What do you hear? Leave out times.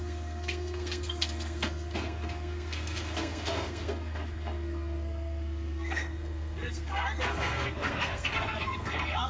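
Kobelco excavator's diesel engine running steadily under load, heard from inside the cab, with hydraulic whine rising and falling as the boom and bucket move. Scattered clanks and scrapes come from the bucket working broken concrete and dirt.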